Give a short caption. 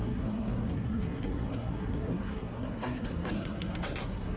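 Bicycle riding noise picked up by a bike-mounted camera: steady tyre and wind rumble.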